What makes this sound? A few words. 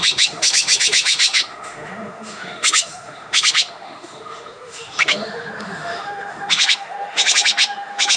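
myna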